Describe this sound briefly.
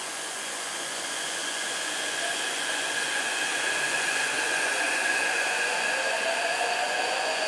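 Taipei Metro C381 train with a software-modified traction inverter pulling out of an underground station.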